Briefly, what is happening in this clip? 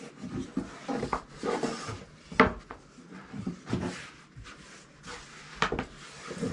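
Kitchen utensils and cookware handled: irregular knocks and clinks of metal and wood, a few louder clacks among them.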